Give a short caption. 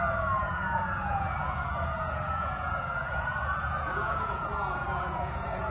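Several sirens wailing at once, their rising-and-falling tones overlapping continuously over a steady low rumble.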